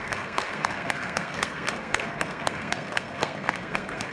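Audience applauding, a dense wash of clapping, with one clapper close by standing out in a steady beat of about four claps a second.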